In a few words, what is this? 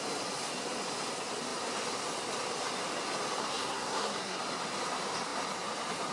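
freight train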